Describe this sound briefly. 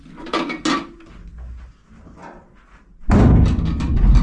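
Household knocks and clatter as a person moves about and handles things at a metal door, with two stretches of deep rumble.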